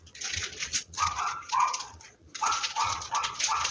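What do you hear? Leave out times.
A dog barking repeatedly in short, quick runs, over a crinkling of a plastic packet being squeezed.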